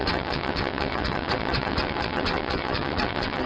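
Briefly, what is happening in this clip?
Vintage Nuffield tractor's engine running loud and steady, with a rapid, even firing beat.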